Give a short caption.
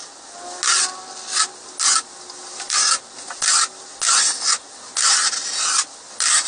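Small magnetic metal balls clicking and clattering as they land one after another on a hard surface and snap onto each other, some rolling briefly before they catch.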